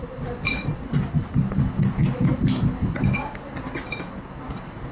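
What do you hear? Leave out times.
Balut eggshell being peeled by hand: small crackling clicks of shell breaking and flakes dropping onto a plate.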